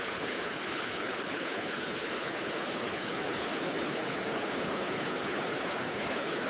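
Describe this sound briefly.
Ocean surf breaking and washing on a beach: a steady rush of noise that swells and eases slightly.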